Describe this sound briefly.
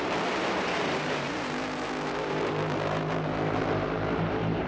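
Drag boat engine at full power on its run.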